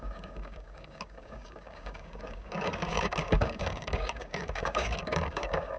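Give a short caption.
Underwater sound inside a crab pot, heard through a GoPro housing and played twenty times sped up.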